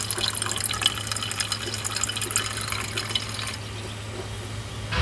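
Coolant splashing and dripping into the open expansion tank of a BMW N20 engine as the electric water pump purges air during the bleed cycle, over a steady low hum. The stream stops near the end, as the pump cycles off.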